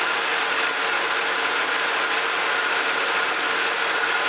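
Metal lathe boring out a metal sleeve with a carbide-insert boring bar: a steady cutting noise with a steady whine over it, on a light finishing pass taking the last few thousandths out of the bore. The sound stops suddenly just before the end.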